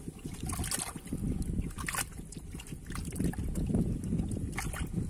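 A hand sloshing and groping through shallow muddy water in a mud hole, with a few short splashes, over a steady low rumble.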